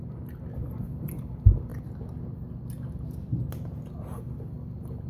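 Close-up chewing of a hard, chewy candy, with small wet clicks from the mouth. A single dull thump about one and a half seconds in is the loudest sound.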